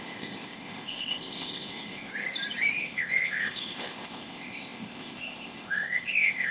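Wild birds singing: short, chirping, warbling phrases about two seconds in and again near the end, over a faint steady outdoor hiss.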